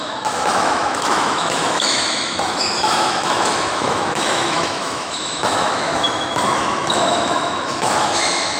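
Badminton rally: rackets striking the shuttlecock again and again, with short high squeaks of shoes on the court, in a large echoing hall.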